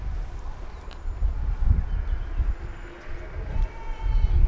away in the distance a faint, echoed sounds of a truck with a big speaker attached to its roof, advertising for or anouncing something, climbing the narrow, winding mountain road.
Quinta Grande, Portugal